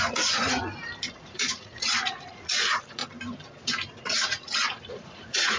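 Flat metal spatula scraping across a pan while stirring thick grated carrot and bottle gourd halwa: repeated quick scrapes, about two a second.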